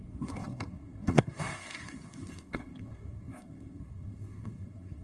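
Handling noise from hands moving the recording phone: a sharp knock about a second in, a short scrape right after, then a few light clicks.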